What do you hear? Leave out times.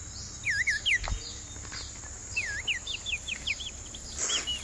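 Tropical forest wildlife: a steady high insect drone.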